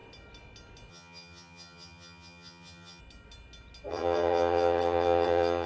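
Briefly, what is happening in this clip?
Union Pacific diesel locomotive's multi-chime air horn sounding a grade-crossing warning: seven blasts, most of them long, with a longer pause after the first two.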